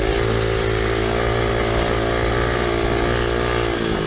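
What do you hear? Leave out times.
SSR 125 pit bike's single-cylinder four-stroke engine running hard under way on a dirt trail. Its revs climb and fall again and again as the throttle is worked.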